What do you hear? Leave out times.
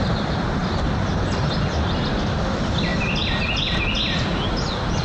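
Small birds twittering in quick runs of short, high chirps over steady outdoor background noise.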